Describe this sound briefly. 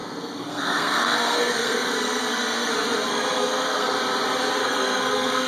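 Large RC multicopter's propellers running with a steady buzzing whir as it hovers low.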